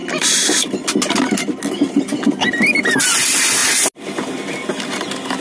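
Small clicks, scrapes and rattles of wires and plastic parts being handled inside an opened espresso machine, with two short hissy rustles and a brief squeak that rises then falls. The sound cuts off sharply about four seconds in, leaving quieter room tone.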